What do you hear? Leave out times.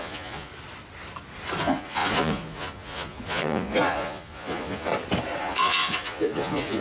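Steel brush guard knocking and clanking against the John Deere 2038R compact tractor's front frame as it is fitted into place.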